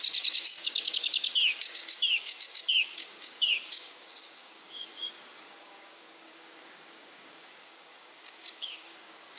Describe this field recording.
Birds in the tundra. Птицы в тундре